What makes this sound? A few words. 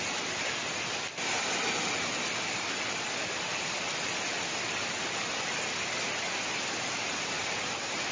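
water flow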